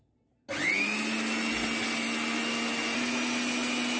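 Electric mixer grinder with a stainless steel jar grinding chickpeas, garlic and spices into a paste. After a short click, the motor starts under a second in, quickly spins up and runs at a steady pitch with a high whine.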